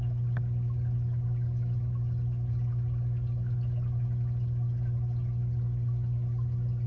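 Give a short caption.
Water in a 55-gallon aquarium: a steady rushing, churning sound of moving water.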